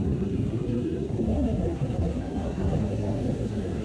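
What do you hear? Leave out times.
Ocean surf breaking and washing up a sandy beach, mixed with heavy wind noise on the phone's microphone: a continuous low rush.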